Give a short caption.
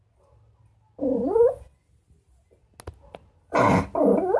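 Small long-haired dog vocalizing.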